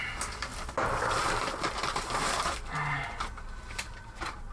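Packaging rustling as a parcel is unpacked by hand, with a sharp tap about a second in, then quieter handling with a few light ticks.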